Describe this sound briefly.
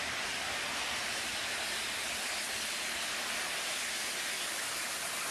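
Double-headed steam train, A1 Pacific 60163 Tornado and GWR King class 6024 King Edward I, running in and passing close by with a steady rushing rumble and hiss.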